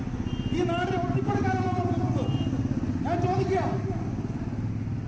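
A man's voice through a microphone and loudspeaker, over the loud, steady low sound of a motor vehicle engine running close by in road traffic.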